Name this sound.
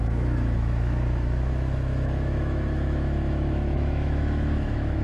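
ATV engine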